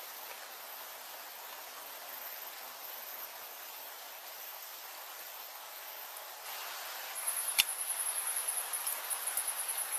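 Night insects, crickets, chirping in a steady high-pitched chorus. A second, higher trill joins about seven seconds in, with one sharp click soon after.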